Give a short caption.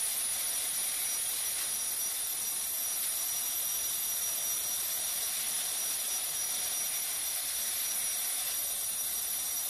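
Clockwork motor of a J. Chein Disneyland Roller Coaster wind-up tin toy running, a steady whir with a high whine, as the tin car goes round the track.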